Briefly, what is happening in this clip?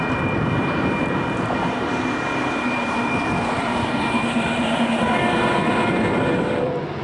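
Approaching freight train on the Florida East Coast Railway: a steady rumble.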